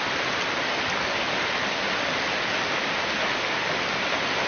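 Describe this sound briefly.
Steady rain falling on wet asphalt and foliage: an even hiss with scattered faint ticks of single drops.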